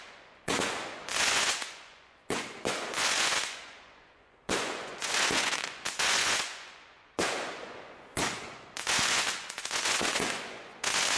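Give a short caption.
Pyroland 'Geiler Macker' consumer firework battery (cake) firing.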